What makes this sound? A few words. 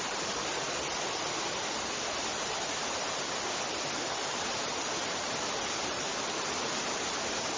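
stream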